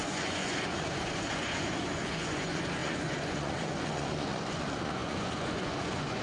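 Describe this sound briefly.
A Boeing 737-300's twin CFM56-3 jet engines running steadily as the jet taxis: a loud, even rumbling noise with faint high tones over it.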